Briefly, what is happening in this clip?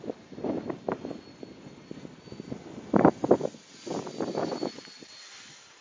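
Gusty wind buffeting the microphone in irregular bursts, over the faint high whine of a model gyrocopter's electric brushless motor and propeller in flight.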